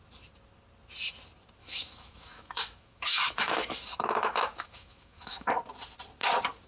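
A picture-book page being turned by hand: paper rustling and crinkling, with a few sharp snaps as the sheet flexes and flips over, loudest in the middle.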